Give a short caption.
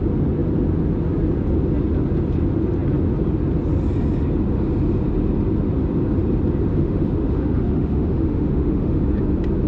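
Steady cabin noise of an easyJet Airbus A320-family jet in flight, heard from inside the cabin over the wing: the engine drone and rushing airflow, with a faint steady hum.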